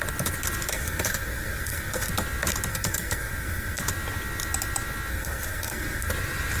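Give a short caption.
Computer keyboard typing: scattered, irregular key clicks, faint, over a steady low hum.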